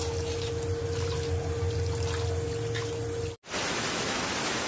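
Tap water running into a steel bowl of dal being rinsed by hand, with a steady hum. About three and a half seconds in, after a brief break, comes a loud even hiss of the rinse water being poured out of the bowl into the steel sink for about two seconds.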